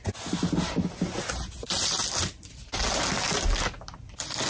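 Cardboard shipping boxes and a paper mailer being handled and stacked, in several rustling, scraping bursts of paper and cardboard.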